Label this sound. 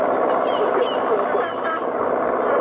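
ship horn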